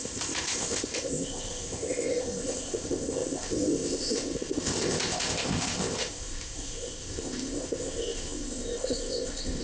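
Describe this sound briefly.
Domestic pigeons cooing repeatedly.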